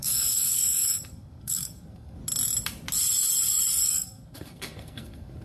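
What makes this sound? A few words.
fishing reel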